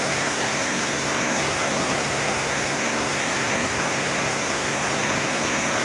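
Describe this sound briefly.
Tirathgarh Falls on the Kanger River: white water pouring over stepped rock ledges and churning in the pool below, a steady, hissing rush that does not change.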